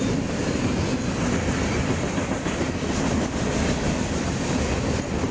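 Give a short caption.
Freight train cars rolling past, a steady loud rumble of steel wheels on the rails.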